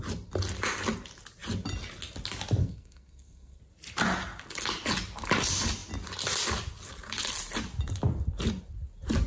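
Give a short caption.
Slime being stretched, pulled from a glass bowl and squeezed by hand, giving bursts of sticky crackles and pops with short pauses between them.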